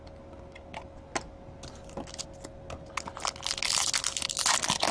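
A few light clicks as trading cards are handled. Then, from about three seconds in, a dense crinkling and tearing that grows louder as a hockey card pack's wrapper is torn open.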